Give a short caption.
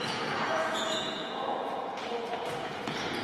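Indoor futsal play in a sports hall: sneakers squeak in short chirps on the court floor, the ball thuds off feet a few times, and players and spectators shout, all echoing in the large hall.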